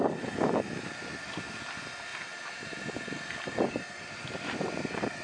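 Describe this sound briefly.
Small 12-volt air-mattress blower whining steadily as the startup blower of a charcoal gasifier.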